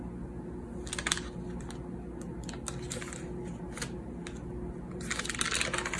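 Spiral-notebook paper handled by hand: a few short rustles and taps, then a longer papery swish near the end as a page is flipped over. A faint steady hum runs underneath.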